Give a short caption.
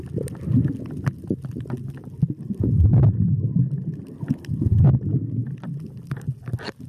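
Muffled underwater gurgling and sloshing of water around the diver, with irregular low surges and scattered sharp clicks and knocks as a gloved hand works at an abalone stuck fast to the coral.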